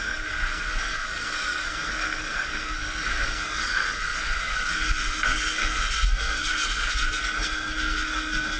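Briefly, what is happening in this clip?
A working boat's engine running steadily with a constant whine, while wind buffets the microphone in uneven low rumbles.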